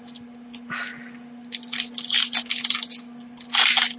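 A pack of basketball trading cards being opened and its cards handled: short papery scratches and rustles of wrapper and card stock, starting about one and a half seconds in and loudest near the end. A steady low hum runs underneath.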